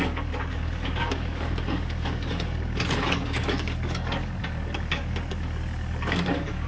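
Excavator's toothed bucket raking dirt and stones toward the machine: a steady run of crunching, scraping and clattering, louder about two and a half seconds in and again near the end, over the steady hum of the excavator's engine.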